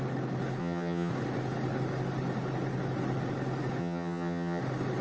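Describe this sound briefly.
An engine idling steadily, a constant low hum heard from inside a military vehicle's cab.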